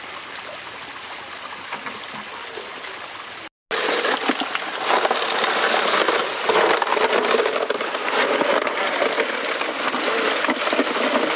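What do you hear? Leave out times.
Pump-fed water rushing steadily down a Gold Hog Mini highbanker's aluminium sluice box over its screen and matting.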